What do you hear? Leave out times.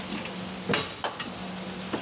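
Irregular metal clanks and knocks of hand tools against a Toyota Camry's steel lower control arm and its mounts as the arm is worked free.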